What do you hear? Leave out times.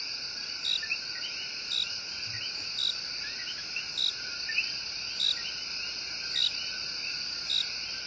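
Rainforest night chorus of coqui tree frogs and insects: a steady high insect drone under many overlapping short rising frog calls.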